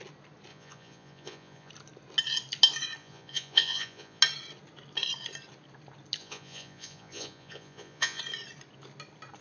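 A metal spoon clinking and scraping against a ceramic bowl as the broth is scooped up, with about half a dozen sharp, briefly ringing clinks.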